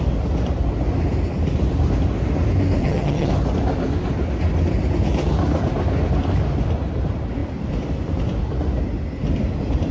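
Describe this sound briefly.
Freight train cars, mostly enclosed autorack cars, rolling steadily past close by: a continuous rumble of steel wheels on rail with repeated clicks as the wheels cross rail joints.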